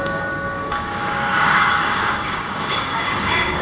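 A vehicle engine running with a steady whine, joined about a second in by a rush of noise that swells and then eases off.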